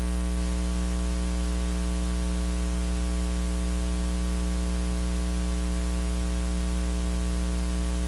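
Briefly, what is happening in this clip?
Steady electrical mains hum, a low drone with a buzz of higher overtones over a constant hiss, with no singing or instruments audible. It is the sign of a dead or faulty audio feed picking up electrical hum instead of the live sound.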